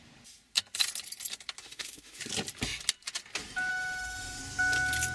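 A car door slams shut, then keys jangle and click as a key goes into the ignition. About three and a half seconds in, as the key is turned, a steady high dashboard warning tone sounds over a low hum, which grows louder about a second later.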